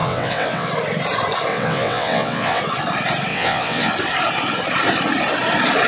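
Muddy floodwater rushing and churning down a swollen channel after heavy rain: a steady, even rush of water.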